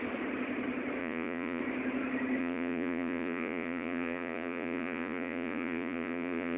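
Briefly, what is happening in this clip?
Suzuki Alto's engine and road noise heard from inside the cabin while driving: a steady hum with a constant low drone.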